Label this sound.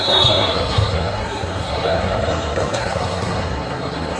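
basketball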